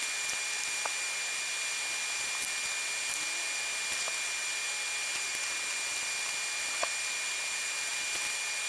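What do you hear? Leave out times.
Steady faint hiss with a thin, steady high-pitched whine, typical of recording noise, broken by a few scattered light clicks and taps as the glass bottle is handled during hot-gluing.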